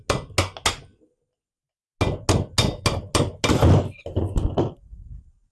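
Hammer blows on a 72-volt solar pool pump motor to drive its rotor and end cap out of the housing, the rotor held in by its magnets: four quick knocks, a short pause, then a run of about a dozen at three or four a second, and one more near the end.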